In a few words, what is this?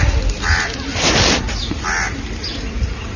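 crow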